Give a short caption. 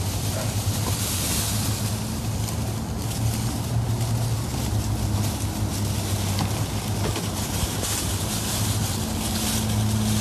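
Straw bedding rustling and crackling as German shorthaired pointer puppies scamper and root about in it, over a low steady hum.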